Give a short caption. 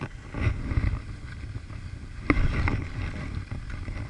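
Skis sliding and scraping over groomed snow.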